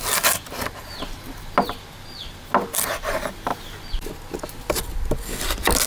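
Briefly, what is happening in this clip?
Knife chopping on a cutting board.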